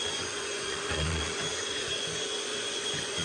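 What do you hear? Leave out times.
Electric hand mixer running steadily, its beaters churning thick casting-investment slurry in a plastic tub, with the beaters knocking against the tub now and then.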